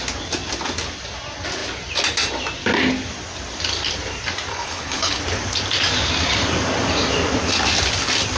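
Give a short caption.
Plastic wrapping rustling and crinkling as bundled steel wardrobe tubes are cut open and unwrapped, with scattered sharp clicks and knocks of the tubes and scissors.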